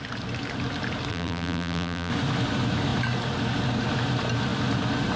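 Kitchen exhaust fan running, rising to a steady hum and rush over the first couple of seconds, with fish sizzling in hot frying oil underneath.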